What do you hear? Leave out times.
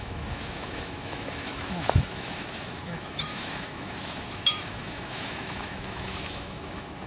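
Footsteps swishing through tall grass, with a few sharp clicks and knocks scattered through.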